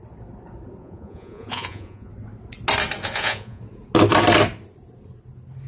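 Metal bottle opener clicking and scraping against the cap of a glass bottle: a short clatter, then a quick run of clicks, then a louder metallic clink that leaves a brief thin ring.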